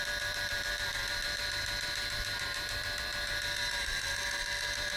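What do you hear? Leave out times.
A motion-activated dummy security camera's small geared motor panning the camera body back and forth: a steady whine with fast, even ticking.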